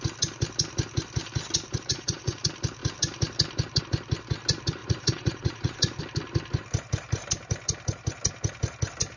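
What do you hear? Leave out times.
Wolseley WD8 air-cooled single-cylinder petrol stationary engine running steadily.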